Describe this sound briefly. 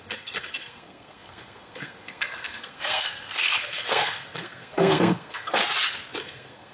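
Insulated electrical wires being pulled through plastic trunking and into switch boxes: scattered faint clicks and rustles.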